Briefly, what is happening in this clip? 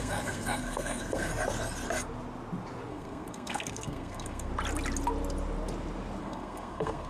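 Knife blade rubbing in small circles on a wet 6000-grit King Japanese water stone, rocked to follow a convex edge.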